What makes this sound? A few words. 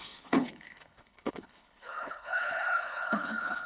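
scrub brush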